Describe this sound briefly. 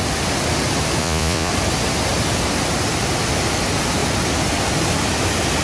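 Waterfall pouring over rock ledges close by: a loud, steady rush of falling water.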